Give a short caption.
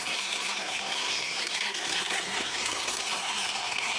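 A hand-held power tool running steadily against a workpiece, with a dense scraping noise and many small clicks and rattles.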